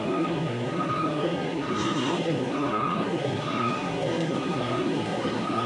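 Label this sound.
backup alarm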